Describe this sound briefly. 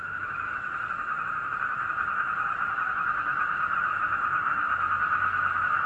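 Black-spectacled toads (Asian common toads) trilling.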